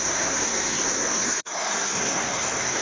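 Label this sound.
insects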